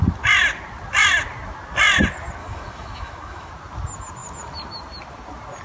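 A crow cawing three times, harsh calls well under a second apart, with two dull thumps, the second one landing on the last caw. Faint high chirps from a small bird follow.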